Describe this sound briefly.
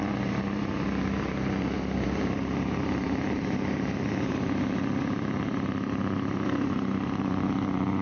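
Heavy diesel truck engines engine-braking (jake brake), a loud, steady low drone held at an even pitch.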